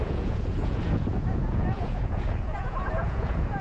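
Heavy wind buffeting on the microphone over river water rushing past an inflatable raft as its crew paddles.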